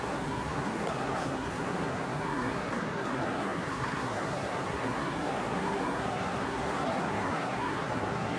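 Steady road traffic noise from passing cars on a busy street, an even wash of sound with no distinct events.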